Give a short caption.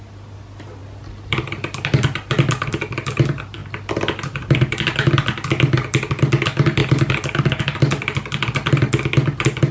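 Typing on a custom 60% mechanical keyboard with lubed C3Equalz Banana Split linear switches on a carbon fibre plate in a bamboo case.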